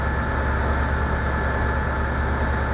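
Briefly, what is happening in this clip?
Light aircraft engine running at a steady, even drone with a deep low hum and faint steady tones above it, holding constant power throughout.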